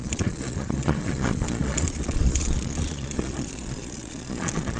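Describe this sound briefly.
Wind buffeting the microphone of a bicycle rider, with tyre noise on asphalt and scattered light rattles from the bike.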